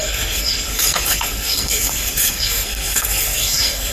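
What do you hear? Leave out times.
A steel ladle clinking and scraping against a metal wok and pot while curry is served out.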